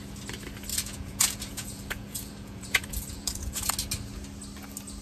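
Irregular light clicks and taps of a plastic seasoning shaker being opened and handled as seasoning is shaken out, over a steady low hum.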